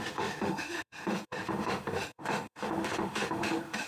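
A spoon stirring and scraping around a pan of orange juice thickened with cornflour as it cooks and begins to thicken, in repeated strokes with brief breaks.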